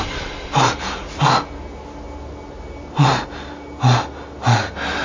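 A man breathing hard in short gasps: three in quick succession, a pause of about a second and a half, then three more. He is panting on waking from a nightmare.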